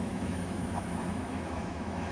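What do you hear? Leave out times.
Freight train of enclosed wagons rolling past, its wheels rumbling on the rails, fading steadily as the train draws away.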